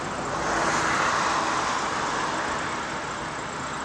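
Road traffic noise from a busy multi-lane city road packed with cars, a steady rush that swells louder about a second in and then eases back.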